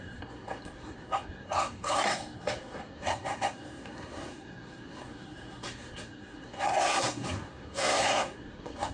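Galvanized steel unistrut channel being slid through steel roller brackets: a string of short metal rubs, scrapes and knocks, with two longer, louder scrapes near the end.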